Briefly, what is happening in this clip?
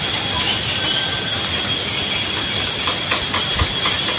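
Insects droning steadily at a high pitch.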